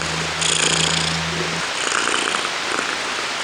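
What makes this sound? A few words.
cat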